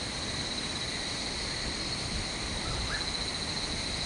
200縣道30K, Manzhou Township - Mountain path
Various bird calls, wind sound, Insect noise, Cicadas cry, traffic sound, Next to the road in the mountains
Zoom H2n MS+XY